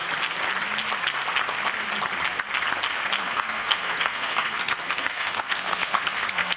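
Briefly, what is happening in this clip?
Large audience applauding steadily in a concert hall: dense, even clapping that holds without a break.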